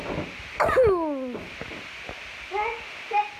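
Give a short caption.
A rustle and soft thump.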